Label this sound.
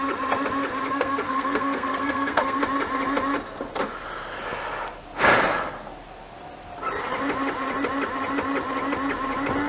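starter motor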